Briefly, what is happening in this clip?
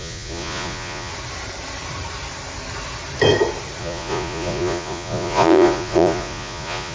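Cups and kitchen utensils being handled on a counter while coffee is fixed: light taps and clicks.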